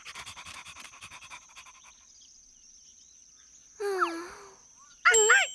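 A small puppy panting quickly for about two seconds, then giving short pitched yelps about three and a half seconds in and again near the end.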